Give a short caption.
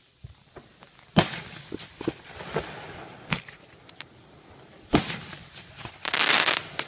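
Fireworks going off.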